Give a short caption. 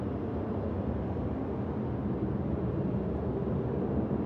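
Boeing 737-400 jet airliner with CFM56-3 turbofan engines climbing away after takeoff, a steady, noisy engine rumble.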